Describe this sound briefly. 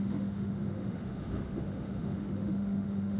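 Steady running noise inside a moving passenger train carriage, under a constant hum.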